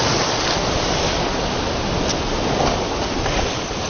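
Sea surf breaking and washing over shoreline rocks, a steady rushing wash.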